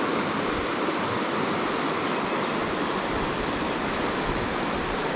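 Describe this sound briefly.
Steady rush of a shallow river flowing over gravel, an even hiss with no distinct events.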